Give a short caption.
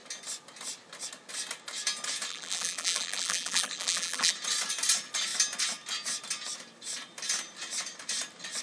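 Chains and weight plates of a loaded strongman yoke clanking and rattling in quick, irregular knocks as it is carried step by step.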